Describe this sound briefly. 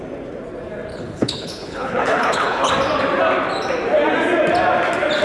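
Basketball game in a gym.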